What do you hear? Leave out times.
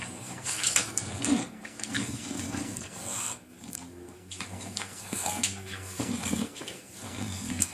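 English bulldog's breathing and eating noises at a stainless steel bowl of raw minced meat, coming in irregular bursts with short pauses between them.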